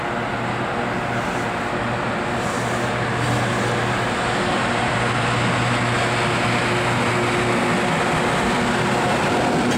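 Class 92 electric locomotive approaching and passing close by, its electrical equipment giving a steady hum over the rumble of wheels on rail that grows slowly louder. About nine and a half seconds in comes a brief high-pitched squeal.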